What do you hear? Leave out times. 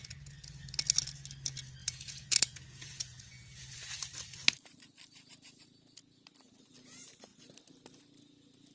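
Scattered light metallic clicks and scrapes of small screws being fitted into a carburetor's top cover and a screwdriver working them in.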